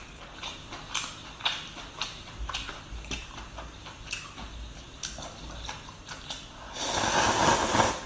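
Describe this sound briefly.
Close-up eating sounds: a string of short sharp clicks and smacks of chewing and biting at crab shell and meat.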